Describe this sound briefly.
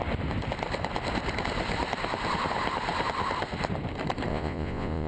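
Steady wind noise rushing over the camera microphone during a parachute descent under an open canopy.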